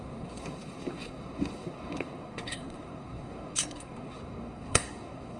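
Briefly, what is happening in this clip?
Spring-steel brake pad shims being snapped onto a cast-iron caliper bracket.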